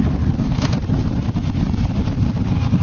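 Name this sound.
motorcycle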